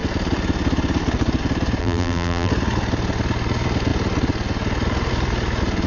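Yamaha WR450F's single-cylinder four-stroke engine running steadily at low revs, with a fast, even firing pulse.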